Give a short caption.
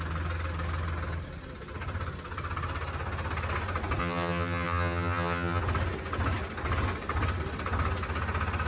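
A vehicle engine running steadily with a low drone.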